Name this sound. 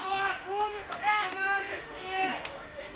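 shouting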